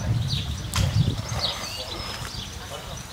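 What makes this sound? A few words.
bird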